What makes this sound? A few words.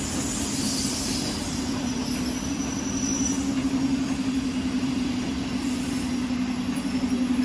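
train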